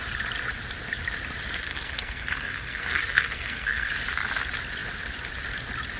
river flow listened through underwater microphones